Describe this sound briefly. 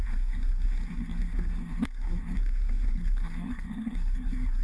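Loud, steady rumble of wind and ride vibration on a bike-mounted action camera as a mountain bike rolls along a gravel track on knobbly tyres.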